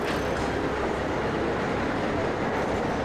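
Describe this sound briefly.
Steady city street traffic noise, with motor vehicles running close by.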